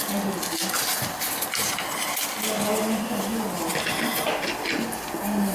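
Metal shower valve trim parts clicking and clinking as they are handled and fitted at the wall, about five sharp clicks spread over a few seconds.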